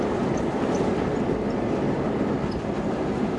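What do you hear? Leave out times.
Airbus A320 cabin noise during the landing rollout: jet engine noise and the rumble of the wheels on the runway, slowly getting quieter as the airliner decelerates.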